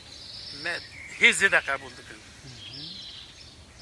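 A man speaking in a few short phrases, loudest about one and a half seconds in, with pauses between them. A faint, high chirring comes and goes in the background.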